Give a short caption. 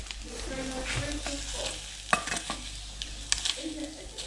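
Scrambled eggs sizzling in a frying pan while being stirred and scraped with a spatula, with scattered knocks of the utensil and pan.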